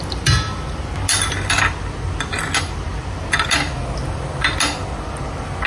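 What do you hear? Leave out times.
A metal spoon clinks repeatedly against a small glass bowl as sugar is stirred into soy sauce.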